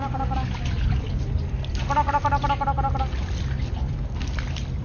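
Pond water trickling and sloshing in a metal basin as it is filled by hand. A steady low hum runs beneath it, and twice there is a rapid run of short high notes: right at the start and about two seconds in.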